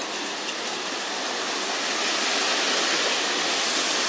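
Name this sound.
background noise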